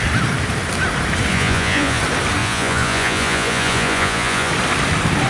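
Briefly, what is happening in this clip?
Geese honking again and again in short calls, over a steady low rumble of wind on the microphone.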